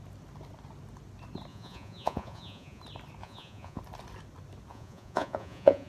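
Light clicks and knocks of a metal spoon in a plastic cup as glue and laundry detergent are mixed into slime, the loudest few close together near the end. Behind them, a bird gives a run of faint, quick chirps that fall in pitch, a few a second.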